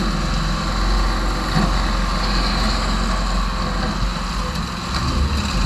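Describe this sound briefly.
Homemade backhoe excavator's small engine running steadily while its hydraulics work the boom and bucket.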